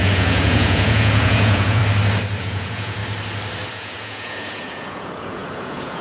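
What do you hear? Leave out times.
Diesel locomotive running loudly with a strong low drone as it hauls passenger coaches past.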